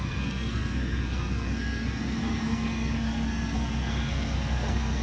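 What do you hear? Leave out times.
Skid steer engine running steadily under load, driving the hydraulics of a Mud Demon concrete line pump, with a steady whine over the engine noise.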